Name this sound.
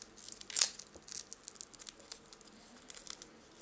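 plastic film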